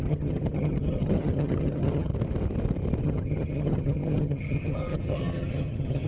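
Inside the cabin of a 2013 Scion FR-S at track speed: its 2.0-litre flat-four engine running under load, with a heavy low rumble of road and wind noise on the microphone.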